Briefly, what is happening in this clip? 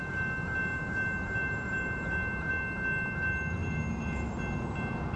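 Diesel freight locomotives rumbling steadily as a train approaches, with steady high-pitched tones sounding over the rumble.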